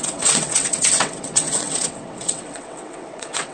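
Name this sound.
chicken flipping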